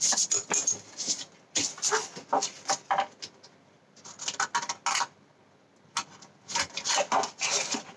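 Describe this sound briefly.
Cardstock and paper being handled and cut on a craft table.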